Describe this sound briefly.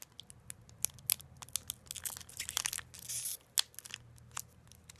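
Foil Magic: The Gathering booster pack wrapper torn open and crinkled by hand: a run of sharp crackles.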